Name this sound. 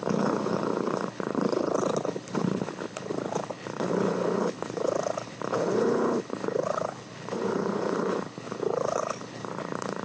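cat purr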